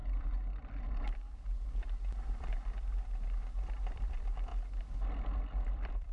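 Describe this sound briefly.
Mountain bike rolling down a dirt singletrack: heavy wind rumble on the microphone, with tyre noise on the dirt and short clicks and rattles from the bike.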